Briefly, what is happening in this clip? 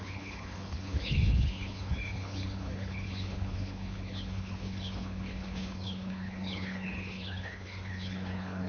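Garden birds chirping and singing faintly in many short calls, over a steady low hum.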